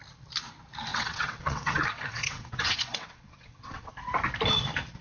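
Irregular crackling and crunching of dry grass and cut fodder in a goat pen's feed trough, a run of sharp rustles and snaps, with a brief thin call near the end.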